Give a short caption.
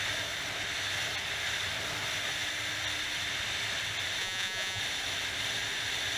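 Motorcycle riding at steady highway speed: a constant rush of wind noise with the engine's low, even drone underneath.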